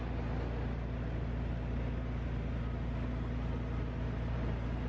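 Ice cream truck's engine idling: a steady low hum that holds level throughout.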